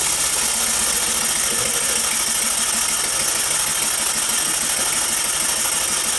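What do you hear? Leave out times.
Cotswold Heritage Perseus single-cylinder model horizontal steam engine running on compressed air.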